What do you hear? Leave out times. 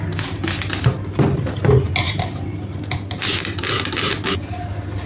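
A plastic silicone sealant cartridge handled and set down on a table.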